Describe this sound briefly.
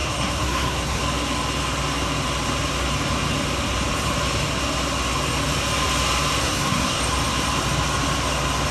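Sawmill machinery running steadily.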